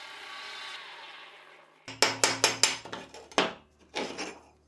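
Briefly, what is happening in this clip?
Workshop machining sounds: about six sharp metallic knocks.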